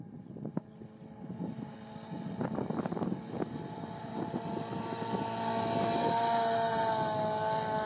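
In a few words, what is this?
boat engine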